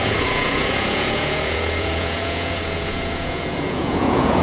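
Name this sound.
scooter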